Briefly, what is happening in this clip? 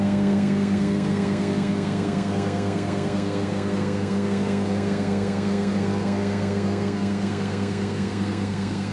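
Oil-free vacuum pump of an automatic screen exposure machine running with a steady low hum. It is drawing the screen and film down against the glass to pull out the air bubbles.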